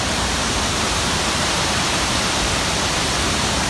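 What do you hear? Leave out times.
Steady rushing of Bridal Veil Falls, a waterfall on the Lady Evelyn River.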